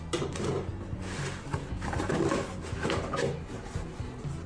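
Hands opening a cardboard shipping box: a handful of short scrapes and crinkles as the cardboard flaps and packing paper are pulled back.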